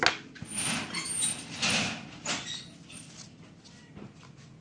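White cardboard phone box being handled and opened: the card parts slide and scrape against each other, with a few sharp taps, loudest in the first half and quieter after about three seconds.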